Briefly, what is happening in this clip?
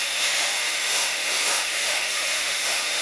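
Electric hand mixer running at a steady pitch, its beaters working cream cheese and sugar in a bowl.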